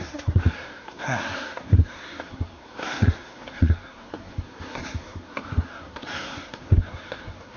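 A man breathing hard, with a heavy breath about every second and a half, over the thuds of his footsteps climbing concrete steps.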